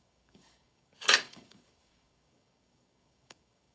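Adhesive tape pulled off the roll in one short, loud rip about a second in, with faint rustling from handling and a single small click near the end.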